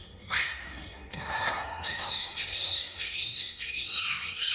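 Caique parrot giving a run of loud, harsh squawks from about half a second in until near the end, with a sharp click about one and a half seconds in.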